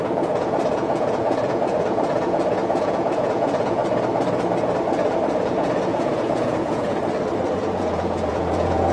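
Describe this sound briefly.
Diesel engines running steadily: a heritage diesel locomotive standing alongside and a Scammell Scarab three-wheeled lorry driving across the yard.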